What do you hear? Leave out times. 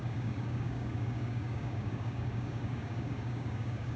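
Steady low machine hum that holds unchanged throughout.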